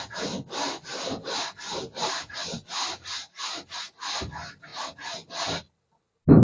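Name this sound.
plaster wall rubbing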